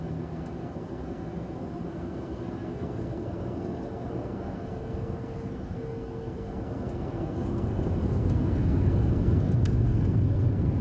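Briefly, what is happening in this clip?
Boeing 737-800's CFM56-7B27A turbofan engines heard inside the cabin over the wing: a steady hum with a few held tones that creep up in pitch.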